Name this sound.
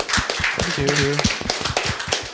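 applause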